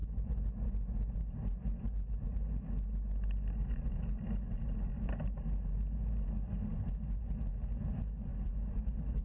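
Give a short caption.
Steady low rumble of wind and road noise on a bicycle-mounted camera riding along a main road, with cars passing close by.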